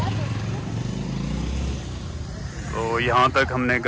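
A motor vehicle running with a steady low rumble and a rushing hiss. A person's voice starts about three seconds in.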